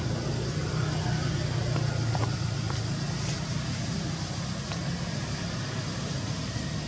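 A motor vehicle engine running steadily, a low even drone.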